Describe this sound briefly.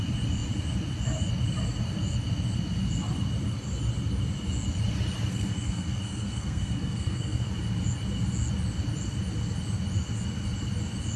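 Night insect chorus of crickets: a steady high trill with quicker, pulsing chirps higher up, over a low steady rumble.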